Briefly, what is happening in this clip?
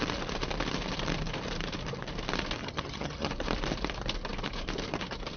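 Rain pattering steadily on a window pane, heard from behind the glass, with a low rumble underneath.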